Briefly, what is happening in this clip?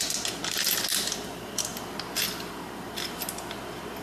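A small clear plastic packet of screws and mounting hardware crinkling in the hands, with light clicks of the small parts inside.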